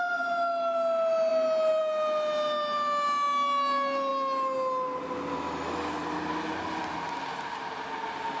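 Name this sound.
fire truck siren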